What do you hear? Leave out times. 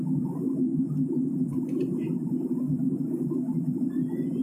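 Steady cabin drone of an airliner in flight: jet engines and airflow heard from a window seat.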